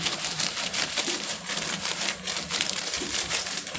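Beef and sauce sizzling in hot oil in a wok, a dense steady crackle.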